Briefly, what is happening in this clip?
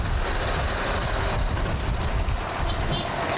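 Heavy trucks drive past close by one after another, with steady engine and tyre noise.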